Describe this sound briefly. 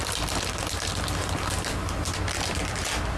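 Plastic snack wrapper crinkling and tearing as a packaged pastry is unwrapped.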